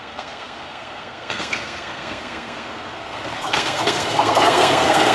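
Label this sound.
train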